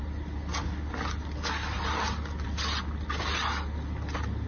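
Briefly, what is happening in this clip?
Hands working with plastic compost buckets and soil: scattered scrapes, rustles and light knocks, with a few sharp clicks.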